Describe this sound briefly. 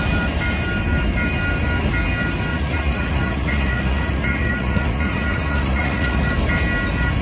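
Freight cars of a Canadian Pacific train rolling through a grade crossing.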